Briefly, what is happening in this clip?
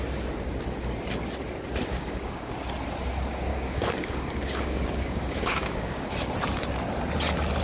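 Footsteps crunching on river-bank pebbles, a handful of separate steps, over a steady low wind rumble on the microphone.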